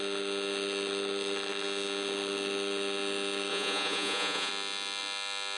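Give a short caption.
AC TIG welding arc from a Lincoln Invertec V205-T buzzing steadily on cast aluminium.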